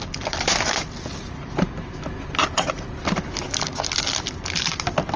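Crinkling and rustling of trading card pack wrappers as packs are handled and pulled from a hobby box: irregular short crackles and ticks, the loudest about half a second in.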